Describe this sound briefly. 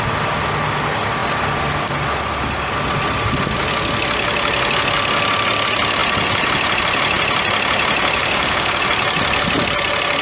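Caterpillar 3126 inline-six turbo diesel in a Freightliner FL70 truck idling steadily, with a thin steady whine over the engine sound.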